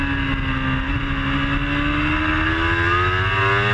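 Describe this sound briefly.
Racing superbike's engine heard from its own onboard camera, the pitch sinking into the slower corners and climbing out again.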